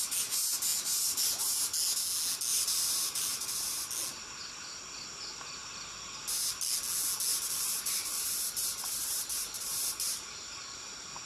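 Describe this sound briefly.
Night-time insect chorus of crickets: a steady high-pitched trilling with fine rapid pulsing.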